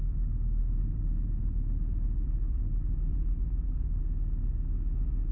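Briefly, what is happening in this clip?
Motorcycle engine running steadily on the move, under a heavy low rumble of wind and road noise.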